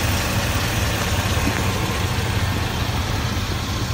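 A vehicle engine running steadily at low speed, a low, even hum.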